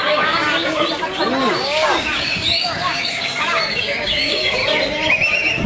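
Cucak ijo (green leafbird) singing in its cage amid a chorus of other contest songbirds: a dense, unbroken tangle of quick whistled chirps and slurred notes rising and falling, several birds at once.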